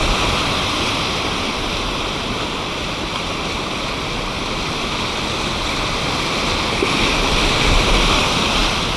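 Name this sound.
river rapids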